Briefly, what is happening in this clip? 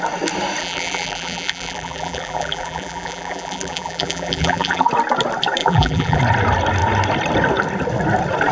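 Scuba diver's regulator breathing underwater, over a steady watery noise.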